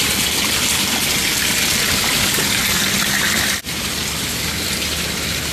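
Steady trickling and sloshing of swimming-pool water close to the camera, with a brief break just before four seconds in.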